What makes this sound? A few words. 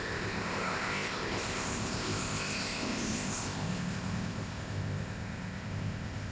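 ambient noise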